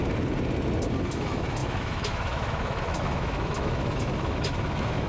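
Royal Enfield motorcycle being ridden at road speed: the engine running steadily under wind noise on the microphone.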